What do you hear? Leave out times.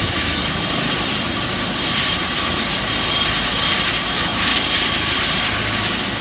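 Airbus H135 helicopter hovering low and touching down, with gusty rumbling from the rotor downwash.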